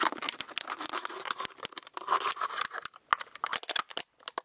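Thin plastic water bottle crackling and clicking as a fixed-blade knife saws around it to cut the top off, a dense run of crackles that stops about four seconds in, with one last click near the end.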